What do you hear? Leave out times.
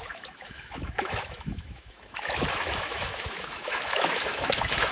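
Shallow stream water splashing and sloshing as a hooked brown trout thrashes at the surface and is scooped into a landing net, with irregular knocks and sloshes.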